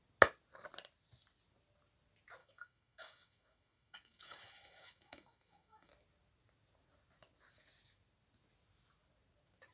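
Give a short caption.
A plastic drink bottle handled close to the microphone.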